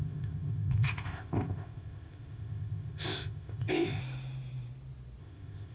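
Soft rustling of satin ribbon being handled and pressed into place during hot-glue crafting, with a few short breaths, over a low hum that fades in and out.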